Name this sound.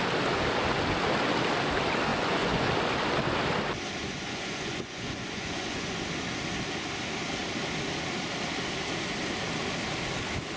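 stream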